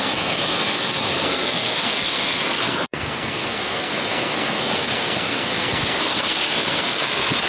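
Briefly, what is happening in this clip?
Ocean surf breaking and washing through shallow water: a loud, steady rush of white water.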